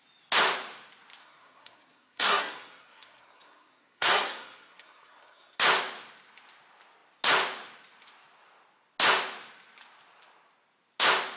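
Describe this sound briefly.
Semi-automatic pistol fired in slow single shots.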